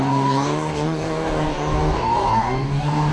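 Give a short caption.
Rally car engine running at high revs as the car slides through a dirt corner.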